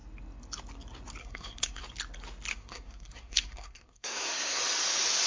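Close-up chewing of a slice of pickled ginger: soft wet clicks and small crunches. About three and a half seconds in, a loud steady hiss cuts in suddenly and holds.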